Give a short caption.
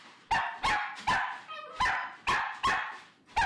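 A four-month-old Shetland Sheepdog puppy barking for her food: about eight sharp, high barks in quick groups of two or three.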